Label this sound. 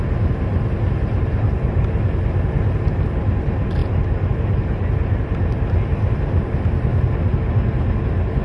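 diesel locomotive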